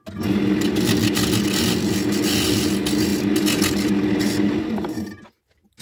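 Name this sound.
lathe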